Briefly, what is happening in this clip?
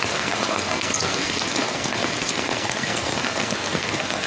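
Steady rain falling on wet paved ground: an even hiss with scattered sharp drop ticks.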